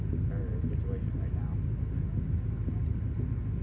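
Low, steady rumble of a Chevy P30-chassis motorhome's engine idling while parked, heard from inside the cab.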